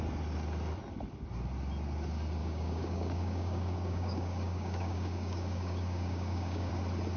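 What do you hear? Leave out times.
Heavy diesel engine of an earthmoving machine such as a bulldozer or dump truck, running with a steady low drone.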